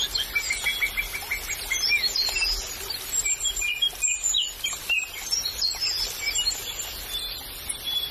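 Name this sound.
bird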